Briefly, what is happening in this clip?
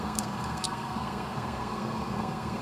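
Steady low hum and hiss.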